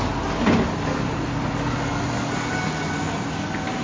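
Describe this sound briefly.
Singapore MRT train standing at a station with a steady interior hum.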